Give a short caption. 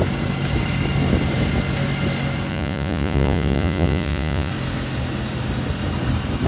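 A vehicle's engine running while driving, its pitch slowly rising and falling.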